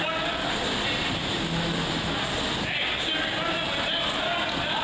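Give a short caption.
Players' voices calling out during an indoor soccer game, over a steady dense background noise.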